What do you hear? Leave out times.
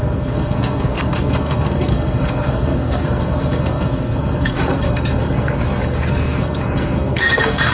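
Aerosol spray-paint cans clinking and knocking as they are taken from and set back into the metal can racks, with short hisses of spray paint, over a steady low hum.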